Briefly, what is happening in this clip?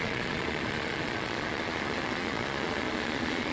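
2020 Detroit Diesel DD8 7.7-litre inline-six diesel running steadily on a test stand, with an even, unchanging engine note.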